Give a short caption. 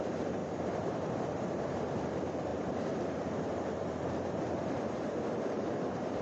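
Motorcycle riding at speed, heard from the rider's seat.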